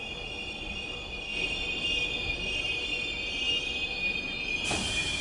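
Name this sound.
subway train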